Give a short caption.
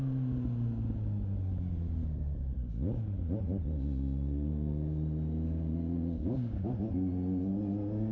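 Motorcycle engine under way, its pitch falling and rising several times as the bike slows and speeds up, with quick dips in pitch at gear changes.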